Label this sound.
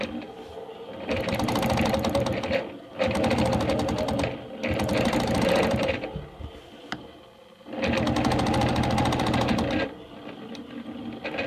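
quilting machine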